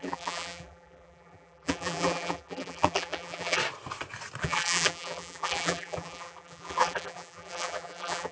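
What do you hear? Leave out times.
Cardboard shipping box being opened by hand: packing tape cut and ripped, cardboard flaps scraping and folding back, and foam packing and a paper booklet rustling, with a few sharper knocks among the irregular rustles.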